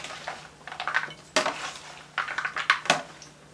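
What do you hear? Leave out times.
Two serving spoons tossing chopped chicken, cashews and tomatoes in a ceramic bowl: irregular clinks and scrapes of the spoons against the bowl, a few of them sharper knocks.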